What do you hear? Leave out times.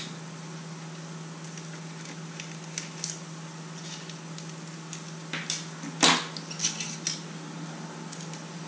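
Hands and small tools working on a plastic drone body: scattered clicks and taps of small hard parts being handled, four of them sharper, over a steady low hum.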